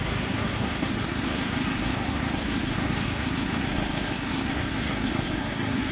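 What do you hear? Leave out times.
Hot-water pressure washer's petrol engine running steadily at speed.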